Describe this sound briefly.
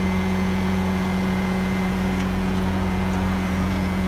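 Bobcat S650 skid-steer loader's diesel engine running steadily, heard from in or at the cab.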